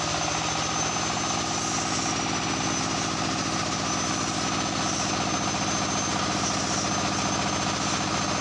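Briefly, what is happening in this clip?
Single-cylinder diesel engine on a plaster pump machine, running steadily at idle with a knocking beat.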